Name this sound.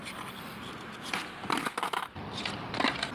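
skateboard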